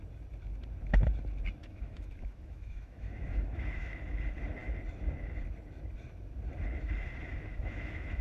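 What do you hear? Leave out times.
Wind rushing over a head-mounted camera's microphone as a horse canters across grass, with a steady rumbling rush throughout.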